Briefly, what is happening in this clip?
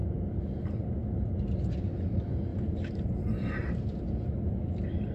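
Steady low rumble of a car idling, heard from inside its cabin.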